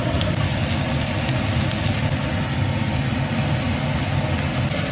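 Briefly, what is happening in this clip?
Steady rumbling, hissing stovetop noise as broccoli and green beans cook in a frying pan on a gas burner.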